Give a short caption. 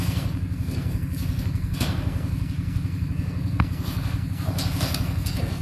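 Bear humming steadily, a low purr-like drone pulsing rapidly and evenly, the sound bears make while sucking their paws. A few faint clicks sound over it.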